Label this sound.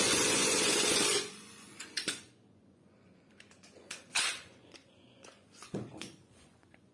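airsoft pistol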